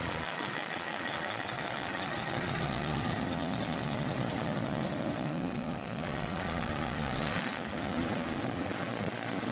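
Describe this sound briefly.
Caterpillar C15 Acert inline-six turbo diesel of a 2005 Kenworth T600 semi truck running.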